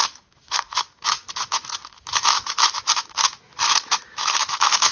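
Cong's Design Meiyu 4x4 speed cube being turned fast in the hands for its first turns out of the box: a rapid, uneven run of plastic clicking and scraping layer turns, with a short pause about one and a half seconds in. The new cube is factory-lubed and turns a little slow.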